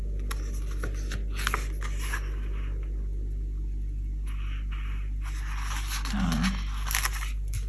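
Paper sticker sheets being handled: soft rustling and light peeling clicks as stickers are lifted off the sheet and pressed onto a planner page, over a steady low hum.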